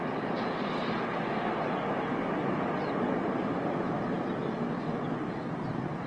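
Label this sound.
jet engine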